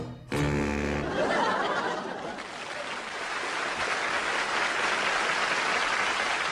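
One short saxophone note, then an audience applauding and laughing, which fades out near the end.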